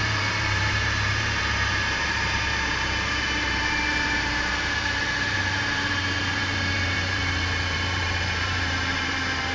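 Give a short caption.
Car running on a rolling-road dynamometer as the wheels and rollers slowly wind down.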